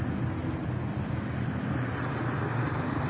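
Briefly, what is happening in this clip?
Steady low rumble of vehicle engines and road traffic, a continuous hum with no distinct events.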